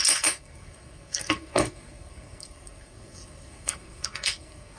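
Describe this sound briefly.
Clinks and sharp clicks of small metal parts and a hand tool being handled on a metal workbench. They come in short clusters.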